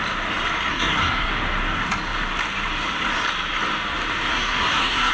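Ice hockey play heard from beside the net: a steady hiss of skates on the ice and rink noise, with two sharp clicks a little past one and a half seconds in.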